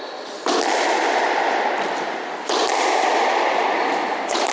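Squash rally: the ball cracking off rackets and walls about every two seconds, each crack ringing out in the court's long echo. Near the end two cracks come in quick succession.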